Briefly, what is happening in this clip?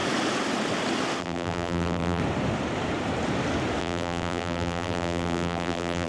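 Sea waves washing onto the shore, with wind on the microphone. The surf sound shifts abruptly several times.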